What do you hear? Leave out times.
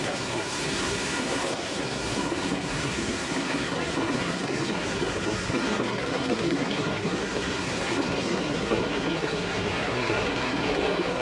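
Passenger train of steel heavyweight coaches rolling past close by: a steady rumble with wheels clicking over the rail joints.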